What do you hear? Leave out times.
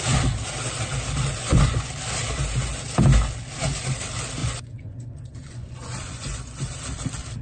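Home food-prep sounds in several short takes. Stretches of steady hiss like running or poured water alternate with a wooden spoon scraping a saucy stir-fry out of a frying pan and sharp clinks of utensils on metal dishes and bowls.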